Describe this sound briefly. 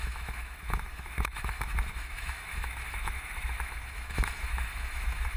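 Vehicle driving slowly over a rough dirt road: a steady low rumble, with a few sharp knocks and rattles as it jolts over bumps.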